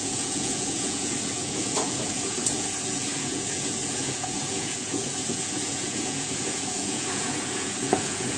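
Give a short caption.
Tabletop wet grinder running steadily, its stone rollers turning in the steel drum and grinding soaked rice and cucumber pieces into batter, with a few faint knocks.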